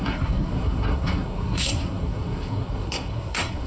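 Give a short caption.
Ratchet wrench clicking in short, irregular strokes as the axle pinch bolts at the bottom of a motorcycle's front fork leg are tightened.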